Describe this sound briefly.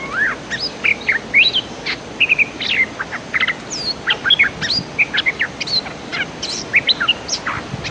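Merbah lekir bulbuls calling in their fighting call: a few faint runs of quick high pips.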